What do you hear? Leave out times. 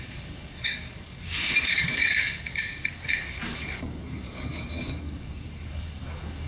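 Scattered light metallic clinks and a couple of short scraping rustles from the engine parts being handled as the cylinder is worked down over the piston of a Yamaha YFZ450 engine.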